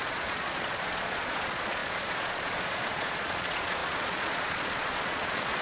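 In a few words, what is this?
rain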